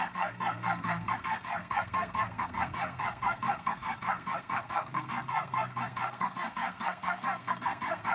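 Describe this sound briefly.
Starter motor cranking a Cummins 6BT six-cylinder diesel, a fast even chugging that goes on without the engine catching. The mechanic blames a faulty feed pump that lets the injection pump run dry of diesel.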